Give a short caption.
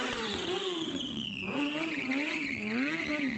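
Kawasaki sport motorcycle engine revving up and down over and over while the bike is ridden hard through a tight stunt turn, with a high tyre squeal running above it.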